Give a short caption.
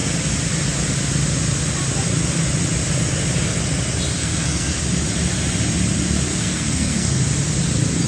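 Steady outdoor background noise: a low hum under a steady high-pitched hiss, with no distinct events.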